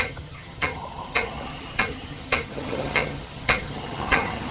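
Steady mechanical ticking, a little under two sharp ticks a second, evenly spaced, over a faint low hum.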